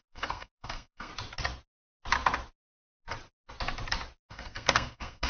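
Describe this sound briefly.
Typing on a computer keyboard in short bursts of quick keystrokes, with brief silent pauses between the bursts.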